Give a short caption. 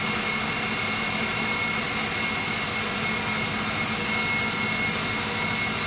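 KitchenAid Professional 600 stand mixer whipping eggs with its wire whisk at speed 8, its motor running with a steady high whine.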